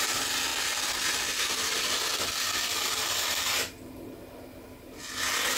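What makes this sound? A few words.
knife cutting paper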